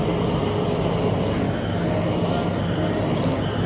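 Handheld butane blowtorch burning with a steady rushing hiss as its blue flame sears nigiri on a stone slab.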